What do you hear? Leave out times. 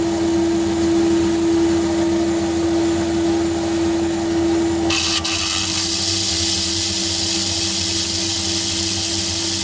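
Myford lathe running with a steady hum while a flat-bottom drill bores into an aluminium bar.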